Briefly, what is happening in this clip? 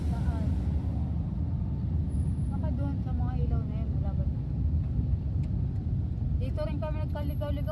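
Steady low road and engine rumble heard from inside a moving vehicle driving in city traffic.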